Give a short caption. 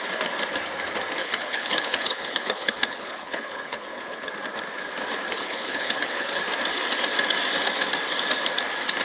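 LGB G-scale model train locomotive running along its track, close up: a steady whir from its small electric motor and gears with fast, continuous rattling and clicking.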